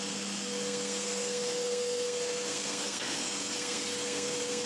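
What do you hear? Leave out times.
Foliant laminating machine running.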